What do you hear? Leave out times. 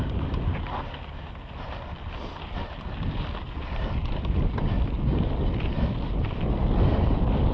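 Wind rushing over the camera microphone and mountain bike tyres rumbling over dirt singletrack at race speed.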